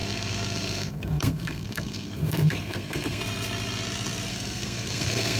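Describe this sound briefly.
Collins R-390 shortwave receiver being tuned between stations, its audio through a JBL active speaker.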